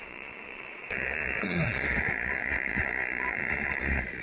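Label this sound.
radio receiver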